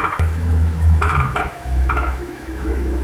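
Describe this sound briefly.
Wooden spatula stirring a thick porridge of mung beans and sticky rice in an enamel pot, with faint, irregular scrapes and knocks against the pot.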